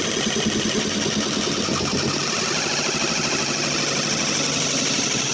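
Orbital jigsaw running steadily, its blade stroking rapidly as it cuts a circular hole through the plastic deck of a kayak.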